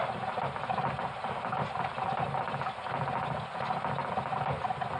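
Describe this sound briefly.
A dwarf hamster running in a plastic exercise wheel.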